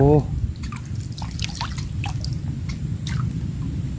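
A small hooked tilapia splashing at the water's surface as it is reeled in and lifted out. It makes a scatter of short splashes and drips over a steady low rumble.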